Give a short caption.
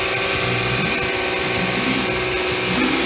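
Bosch AQT 33-11 pressure washer running steadily with a high motor whine, its jet hissing under a Bosch AquaSurf 280 patio cleaner as it is pushed over wet paving.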